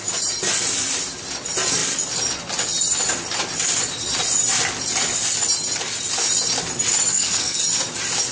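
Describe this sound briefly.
Dense, continuous metallic clattering and jingling of small pieces of scrap steel in a sheet-metal machine.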